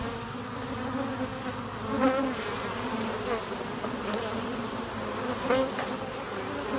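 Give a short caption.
A mass of Africanized honey bees buzzing steadily at the hive entrance.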